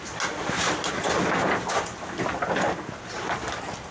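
Rabbits eating dry food pellets from a plastic bowl: faint crunching and scratchy rustling of pellets, with a few sharp clicks, one about half a second in and one near the end.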